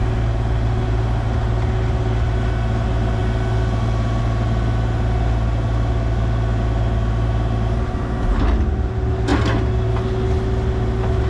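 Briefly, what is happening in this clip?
Engine of heavy equipment running steadily at a constant speed.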